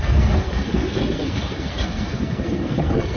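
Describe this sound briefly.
Freight cars of a Norfolk Southern train rolling past, loaded lumber flatcars and boxcars, with a steady low rumble and clicking of wheels over the rail joints. Thin, high wheel squeals come and go.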